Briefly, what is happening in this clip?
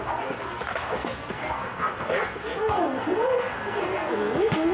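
Young children's voices, high-pitched calls and shouts on and off while they play, with a few short knocks.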